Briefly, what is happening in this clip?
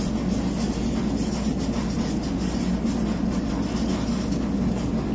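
Felt-tip markers scratching faintly on paper as small circles are colored in, over a low steady room hum.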